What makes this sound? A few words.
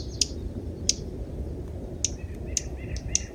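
clicking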